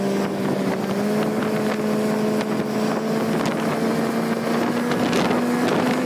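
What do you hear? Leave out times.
Supercharged speedboat engine running hard on the water, its pitch stepping up several times as it gains speed. Wind buffets the microphone.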